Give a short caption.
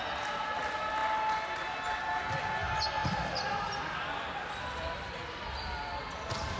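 Indoor volleyball play echoing in a large gym: ball hits and players' shouts and calls.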